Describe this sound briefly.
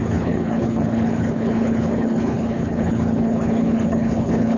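Motorboat engine running steadily under way, a continuous low drone with a constant pitch.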